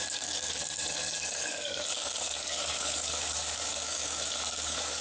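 Steady sizzling hiss of a tomato and potato masala cooking in a clay pot (matka) over a gas flame.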